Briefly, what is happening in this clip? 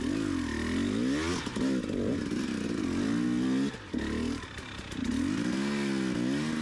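KTM 300 XC two-stroke enduro bike engine being ridden hard.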